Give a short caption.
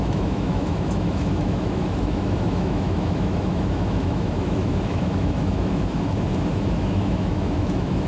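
Steady cabin noise inside a Boeing 737-300 on its descent: the hum of the CFM56-3 turbofan engines mixed with the rush of air past the fuselage, heard from a window seat beside the wing. It holds even and unchanging throughout.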